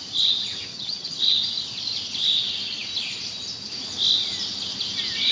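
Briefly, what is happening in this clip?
Wild bird and insect sounds.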